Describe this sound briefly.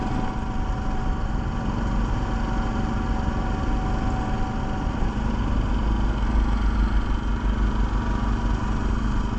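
Small gasoline engine on a walk-behind airless paint line striper, running steadily at a constant speed.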